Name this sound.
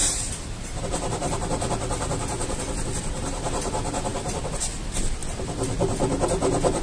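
pen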